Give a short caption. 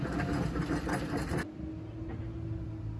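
Kobelco hydraulic excavator's diesel engine working under load as its bucket digs into soil and rock, with scraping and knocks of rock against the bucket.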